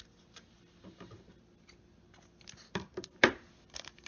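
Foil-wrapped trading card pack crinkling and crackling as it is picked up and handled, in short bursts, the loudest about three and a half seconds in.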